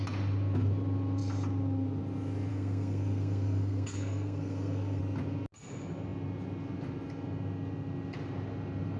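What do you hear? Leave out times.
Steady low hum of shoe-factory machinery.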